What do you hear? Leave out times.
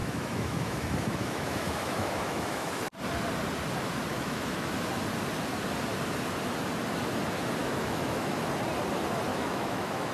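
Heavy surf breaking on a sandy beach in a rough sea: a steady, unbroken rush of waves.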